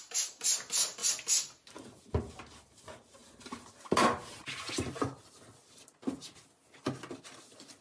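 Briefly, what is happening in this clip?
A trigger spray bottle spritzing cleaner onto cabinet shelves in two quick runs of about six or seven sprays each. Between and after the runs come a cloth wiping the shelves and scattered knocks and bumps against the cabinet.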